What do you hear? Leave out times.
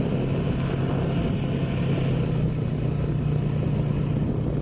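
ATV (quad bike) engine running steadily while riding over sand, heard from on board.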